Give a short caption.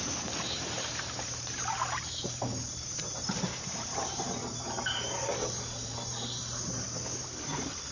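Night-time tropical rainforest insect chorus: a steady high-pitched buzz and trilling of crickets and other insects, with scattered soft clicks and knocks.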